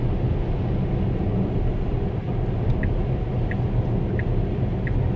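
Steady road and tyre noise inside the cabin of a Tesla Model S cruising at 100 km/h on wet asphalt, with no engine sound. About two and a half seconds in, a faint regular ticking starts, about one tick every two-thirds of a second.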